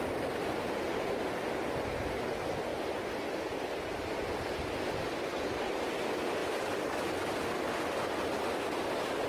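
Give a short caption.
Ocean surf: a steady rushing wash of breaking waves.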